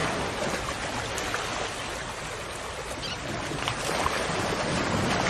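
Sea water sloshing and rushing around a boat, an even noise with no engine note, mixed with wind.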